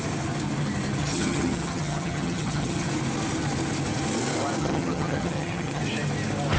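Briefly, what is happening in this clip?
Plymouth GTX's V8 engine idling steadily as the car creeps forward, with voices in the background.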